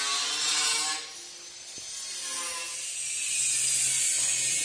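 Metal-working power tool noise: a harsh, hissing grind that grows louder and steadier about two and a half seconds in.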